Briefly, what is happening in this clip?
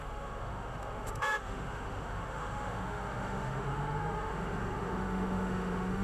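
Heavy diesel engines of a Hitachi EX2600 mining excavator and a haul truck running, their pitch rising and falling as they rev under load.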